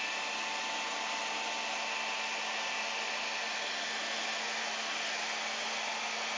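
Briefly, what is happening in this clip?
Handheld hair dryer running steadily, a constant rush of air with a low steady hum, blowing on wet brush-on paint to dry it.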